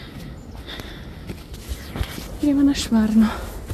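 Footsteps rustling through dry fallen leaves on a forest trail, with a knock or two underfoot. A woman starts speaking about two and a half seconds in.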